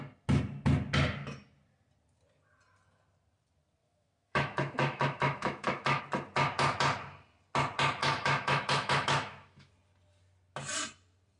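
A broad-bladed knife chopping roasted garlic cloves on a wooden cutting board: a few chops at the start, then two fast runs of chops at about five a second, and one last chop near the end.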